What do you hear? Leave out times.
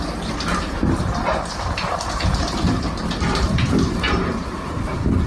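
Shower running, with water spraying steadily and irregular taps and splashes against the glass.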